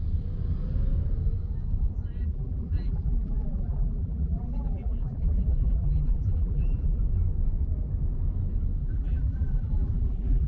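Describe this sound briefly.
Steady low rumble of a vehicle driving through city traffic, heard from inside the vehicle.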